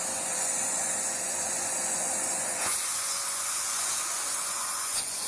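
Household vacuum cleaner running steadily, pulling air through an Ozon carburettor to stand in for engine vacuum: a constant loud rushing hiss with a faint steady whine. The sound shifts with a click about three seconds in, and there is another click near the end.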